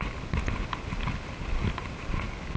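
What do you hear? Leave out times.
Mountain bike rolling over a bumpy dirt trail, heard through a mounted action camera: irregular rattles and knocks from the bike and camera mount.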